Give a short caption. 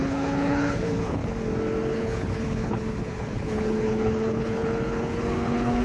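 2006 Lamborghini Gallardo Spyder's V10 with sport exhaust, heard from the open cockpit.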